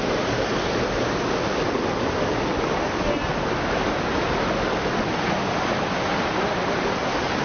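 Steady rushing of a mountain creek's flowing water.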